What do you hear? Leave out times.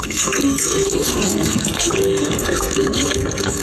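Shiba Inu crunching and chewing a piece of apple.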